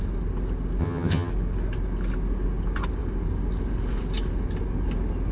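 Steady low rumble of a car idling, heard from inside the cabin, with scattered light clicks and taps from handling a drink cup and straw.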